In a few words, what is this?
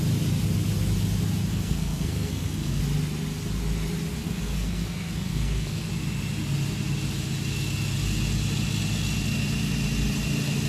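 riding mower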